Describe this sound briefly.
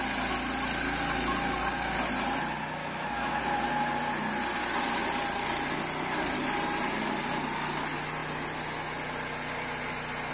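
Lifan petrol engine of a tracked mini-tractor running as the machine is driven.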